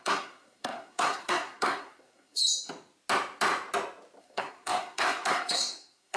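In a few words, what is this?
hammer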